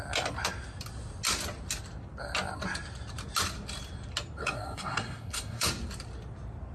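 A socket wrench and screwdriver working the lug nuts on a bare wheel hub: small metal clicks and clinks, with four sharper metallic clicks about every two seconds.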